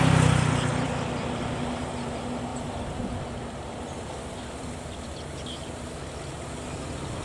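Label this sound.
boat engine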